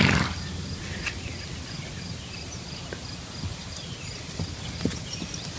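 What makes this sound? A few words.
horse hooves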